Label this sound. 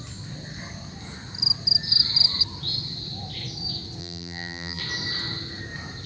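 insects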